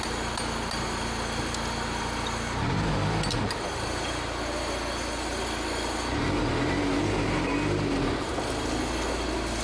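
Sharp metallic clicks, about three a second, from hand-tool work on a Volkswagen Polo 6N's water pump and belt tensioner, stopping about a second in. A low rumbling noise follows and swells twice.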